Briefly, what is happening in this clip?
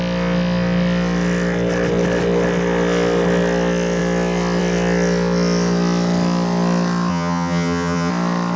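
Homemade vibrating ore classifier running: an electric motor with an offset weight shakes a plastic bucket sieve of sand mounted on a tire, giving a loud, steady hum with a noisy rattle over it.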